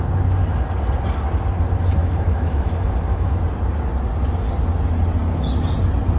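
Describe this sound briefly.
Steady low rumble of a Red Line subway train approaching the station along the elevated track, with a few faint sharp ticks.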